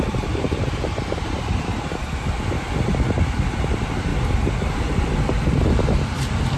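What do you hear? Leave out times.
Steady rumble and hiss inside a moving car's cabin, with the ventilation fan running.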